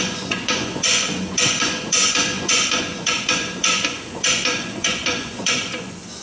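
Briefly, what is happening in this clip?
Carriage of a Monarch Series 90 engine lathe being traversed along the bed.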